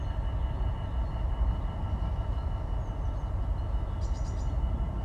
The Kennet and Avon Bridge, Southcote Reading UK - Freight Train Crossing
DR60D Mk11and a pair of Pluggies set XY with foam add-ons.
15 January 2021, ~11:00